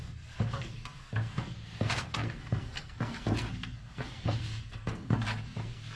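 Footsteps on the stone floor of a narrow rock-cut tunnel, about one scuffing step every three-quarters of a second, with a low rumble of movement between them.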